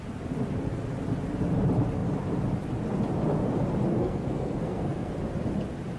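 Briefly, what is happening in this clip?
Steady heavy rain with rolling thunder.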